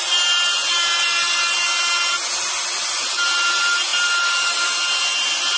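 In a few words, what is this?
milling motor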